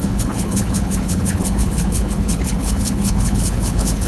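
Seasoning shaken from a shaker onto a raw duck, a faint run of rapid light ticks, several a second, over a steady low hum.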